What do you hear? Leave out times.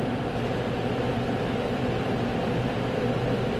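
Blower door fan depressurising a house for an air-leakage test.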